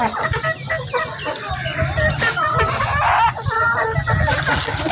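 Chickens and chicks calling in a busy, continuous run of short rising and falling calls, with pigeons among them. A couple of sharp knocks sound at the start and just under half a second in.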